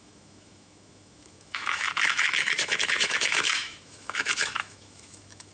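A metal coin scraped rapidly back and forth across the plastic back panel of a Samsung Galaxy A50, scratching it, for about two seconds. A shorter burst of scraping follows after a brief pause.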